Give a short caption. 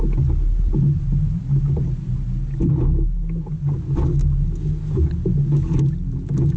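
A motor hums low and steady aboard a small boat, with scattered knocks and clicks.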